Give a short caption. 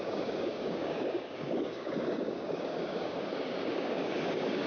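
Small waves breaking and washing up a sandy beach at the water's edge: a steady rushing surf that swells slightly now and then.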